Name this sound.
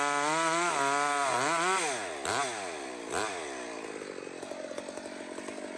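chainsaw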